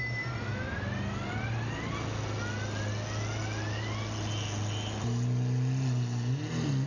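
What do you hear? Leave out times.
Lamborghini Aventador V12 with an IPE exhaust idling, blipped in short revs.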